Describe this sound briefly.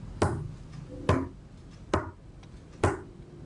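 Hand tapping on playing cards laid on a wooden table.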